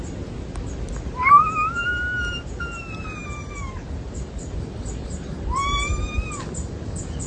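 Domestic cat meowing twice: a long drawn-out meow that rises and then falls about one and a half seconds in, and a shorter one about five and a half seconds in.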